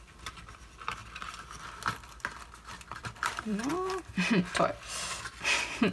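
Small cardboard box being handled and pressed shut over a filling of shredded paper, with faint crinkling rustles and a few light clicks of the card.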